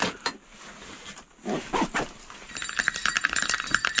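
Fishing gear being packed into a bag, with rustles and knocks. From a little past halfway, a fishing-line spool is wound, giving a fast, even run of metallic clicks with a high ringing tone.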